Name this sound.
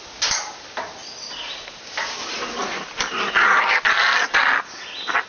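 raccoon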